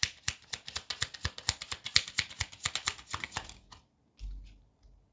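Tarot cards being shuffled by hand: a rapid run of crisp card clicks, about ten a second, that stops about three and a half seconds in, followed by a soft low thump.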